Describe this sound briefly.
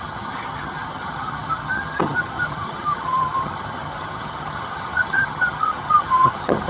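Paddle knocking several times against the kayak and the dock as the kayak comes to rest alongside.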